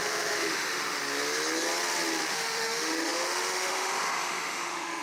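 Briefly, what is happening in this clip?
Pegasus Cyclone AX2000 microlight's engine and propeller running as it taxis.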